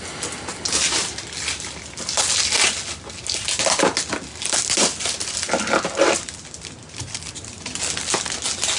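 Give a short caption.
Thin clear plastic card sleeve crinkling and rustling as it is handled, in irregular bursts with a few sharper crackles.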